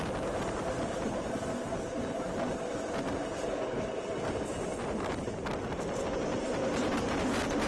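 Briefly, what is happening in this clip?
Rhaetian Railway electric train running on the Bernina line, heard from a window of the train.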